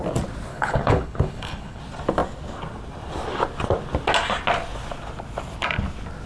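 Cloth rustling with scattered light knocks and clicks as the collapsed SPUD pop-up display's black fabric cover is handled and folded while packing it up. The clicks come irregularly, the loudest about four and a half seconds in.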